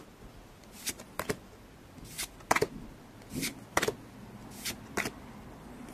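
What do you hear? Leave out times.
Magic.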